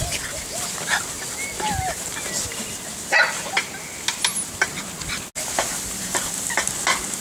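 A litter of young puppies yipping and whining as they run. There are short, high, squeaky gliding whimpers, and several sharp yelps, the loudest about three seconds in.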